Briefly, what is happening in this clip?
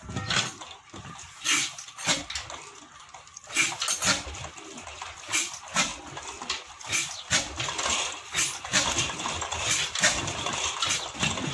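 Old Ruston Hornsby diesel engine starting up.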